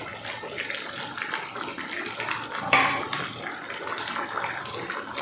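Thick kuzhambu gravy boiling in a pot, its bubbles popping and crackling, with one brief louder sound about two and a half seconds in.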